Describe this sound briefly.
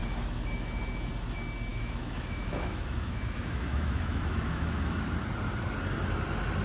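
Sound modules of RC model dump trucks.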